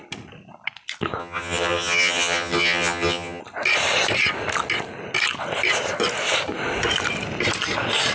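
A metal fork clinking and scraping on a ceramic plate as noodles are gathered, with chewing heard close on a clip-on microphone, in a string of short sharp clicks.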